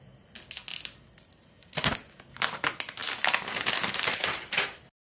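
Clear plastic shrink wrap being peeled off a smartphone box and crumpled in the hand, crinkling in quick irregular bursts. The sound cuts off suddenly near the end.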